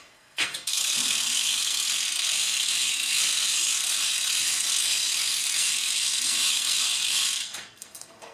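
Manual chain fall hoists being hauled to lift a body tub: the chain rattles through the hoist and the pawl clicks. There are a few separate clicks, then a steady run of dense rattling for about seven seconds that stops suddenly, then a few quieter clicks.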